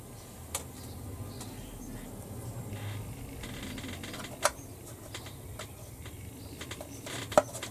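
A few light clicks and taps of a plastic model kit part being handled and pressed into place on the hull, the sharpest near the end, over a low steady hum.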